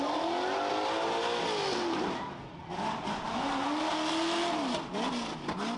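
Off-road race buggy's engine revving hard as it launches from a standing start and accelerates, the pitch climbing for about two and a half seconds, dropping sharply near two seconds in, climbing again, then dipping twice near the end as the driver lifts and gets back on the throttle.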